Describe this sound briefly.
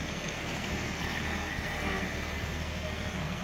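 Tractor diesel engine running steadily at low speed, with scattered light clicks and knocks over it.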